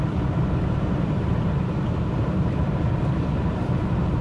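BMW E46 3-Series straight-six engine pulling hard at high speed, heard from inside the cabin, loud and steady with wind and road noise.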